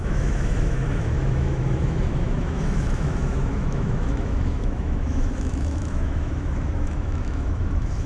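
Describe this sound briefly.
Wind rumbling on the microphone and road noise from a bicycle riding along a concrete street.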